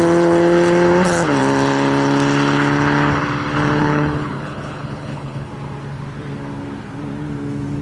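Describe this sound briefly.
Peugeot 106 XSi engine revving hard, its pitch climbing in steps as the car is driven through a cone-and-tyre slalom.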